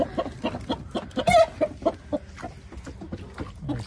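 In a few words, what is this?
chickens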